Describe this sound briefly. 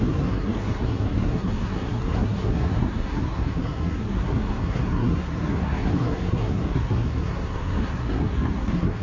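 Wind rushing and buffeting the microphone while riding a CSC City Slicker electric motorbike at road speed, a steady heavy rumble, with a faint steady high whine underneath.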